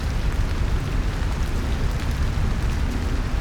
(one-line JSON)
{"title": "tree, islands tail, Mitte, Berlin, Germany - rain", "date": "2015-09-06 14:03:00", "description": "Sonopoetic paths Berlin", "latitude": "52.51", "longitude": "13.41", "altitude": "32", "timezone": "Europe/Berlin"}